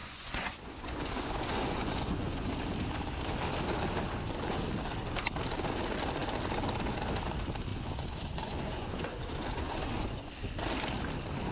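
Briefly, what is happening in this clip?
Wind buffeting the camera microphone and knobby tyres rolling over packed dirt as a Mondraker Foxy full-suspension mountain bike is ridden fast down a trail, with occasional knocks from the bike over bumps.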